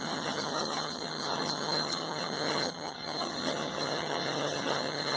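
Steady machinery noise of an auto-parts assembly line with its conveyor belt running: an even rushing noise with a faint high whine over it.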